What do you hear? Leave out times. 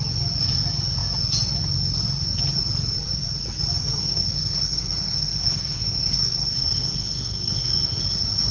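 Insect buzz.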